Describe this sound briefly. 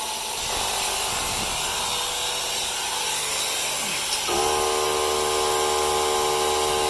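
Cordless tire inflators and a Ryobi 18V cordless air compressor running together, pumping tires up toward 45 PSI.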